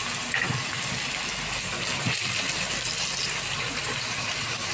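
Sliced saba bananas frying in hot oil in a pan: a steady sizzle with a few sharp crackles.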